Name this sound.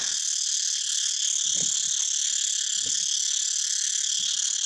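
insects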